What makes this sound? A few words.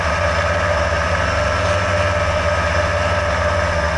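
drone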